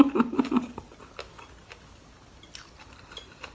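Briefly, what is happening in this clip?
A person eating fried fish and rice close to the microphone.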